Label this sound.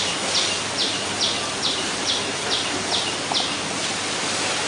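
animal call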